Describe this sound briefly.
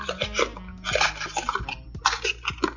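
Folded paper of an origami mask crinkling and crackling in short irregular bursts as fingers pinch and shape it.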